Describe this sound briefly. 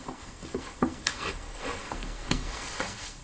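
Wooden jig parts being handled by hand: irregular sharp knocks of wood on wood, with a few longer scraping rubs as pieces slide against each other.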